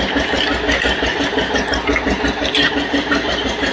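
A few faint computer keyboard keystrokes, irregular single clicks as a short code is typed, the sharpest at the very start, over a steady low room hum.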